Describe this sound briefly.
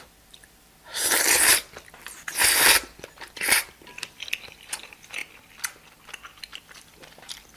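Thick udon noodles slurped close to the microphone in about eight loud, short slurps in two clusters.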